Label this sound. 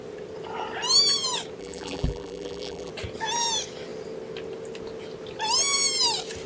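kitten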